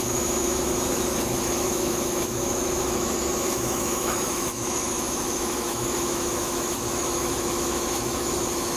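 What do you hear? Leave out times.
Computerized multi-head leather pattern sewing machine running steadily, its needle stitching a quilted pattern into a leather car-interior panel: a continuous mechanical chatter under a steady hum and a thin high whine.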